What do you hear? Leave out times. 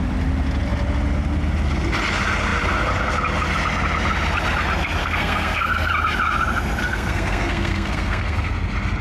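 BMW cars drifting.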